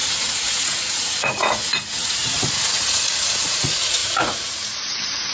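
Diced white fish, onion and zucchini sizzling steadily in oil in a frying pan, with a few sharp knocks of a wooden spatula about a second in and one more about four seconds in.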